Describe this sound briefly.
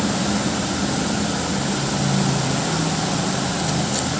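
Steady low mechanical hum with a rumble underneath.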